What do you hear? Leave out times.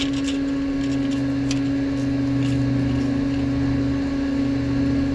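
A steady machine hum holding one constant tone.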